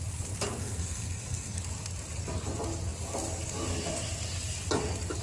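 Ribeye steaks sizzling on the hot grates of a gas grill, a steady hiss, with a few sharp clicks of metal tongs on the grates as a steak is lifted, the loudest about five seconds in.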